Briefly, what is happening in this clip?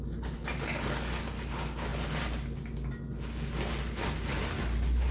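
Bubble wrap and clear plastic packaging crinkling and rustling in the hands as a kitchen part is unwrapped, with irregular scattered crackles.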